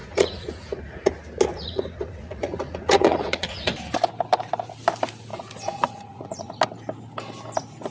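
Hard plastic parts of a children's ride-on toy car being handled, pulled apart and worked with a screwdriver: a run of irregular clicks and knocks, loudest in a quick cluster a little past two and a half seconds in.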